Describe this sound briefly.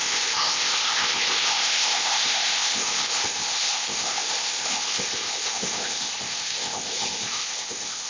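Ginger-garlic paste sizzling as it fries in hot oil and ghee with browned onions, stirred with a metal slotted spoon in an aluminium pot.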